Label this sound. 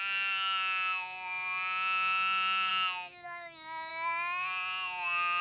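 cat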